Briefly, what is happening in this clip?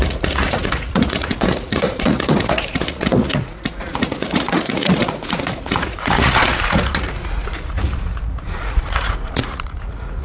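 Paintball markers firing: many sharp pops in irregular volleys, some in quick runs of several shots, with paintballs cracking against the bunkers.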